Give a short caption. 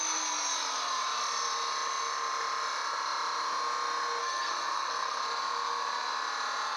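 Bosch abrasive cut-off saw running and cutting steel bar: a steady motor whine that sags in pitch as the wheel bites.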